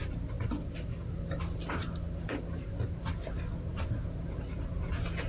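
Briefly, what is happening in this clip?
Hens pecking and scratching about in pine-shavings litter: scattered light scratches and taps, with a few sharper pecks, over a steady low hum.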